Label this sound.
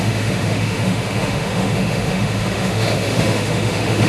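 truck engine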